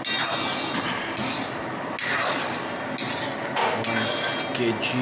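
Metal ladle scraping and clanking against a metal cooking pan as chicken in sauce is stirred, in several sharp strokes about a second apart.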